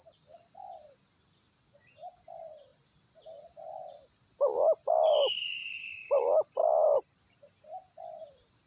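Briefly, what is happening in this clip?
Spotted doves cooing.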